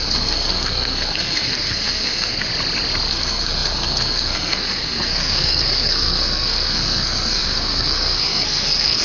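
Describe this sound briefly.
Night insects trilling steadily at a high pitch.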